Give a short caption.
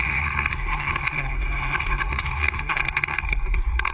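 ATV engine running under way on a dirt trail, its pitch rising and falling with the throttle.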